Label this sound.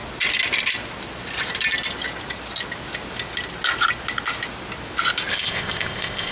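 folding saw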